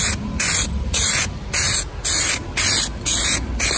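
Aerosol spray-paint can hissing out in eight short bursts, about two a second.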